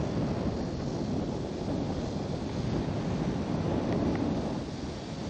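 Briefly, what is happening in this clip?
Wind rushing over the microphone in flight under a paraglider: a steady, low, buffeting rush that swells and eases.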